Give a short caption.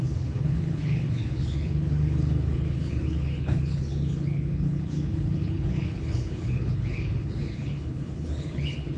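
Small birds chirping: many short, high chirps repeated throughout, over a steady low rumble.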